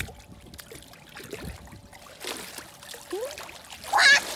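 Pool water splashing as children get in and move about, with a child's short high-pitched squeal near the end.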